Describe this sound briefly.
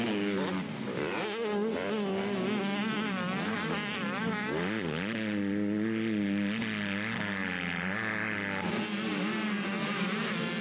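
Supermini motocross bike engines revving hard and rising and falling rapidly in pitch as riders work the throttle over jumps and hills, more than one bike at a time.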